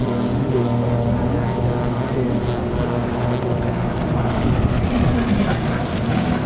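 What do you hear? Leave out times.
Several racing runabout jet skis running at speed, a steady engine drone whose pitch shifts as the craft pass and turn, with the rush of water and spray.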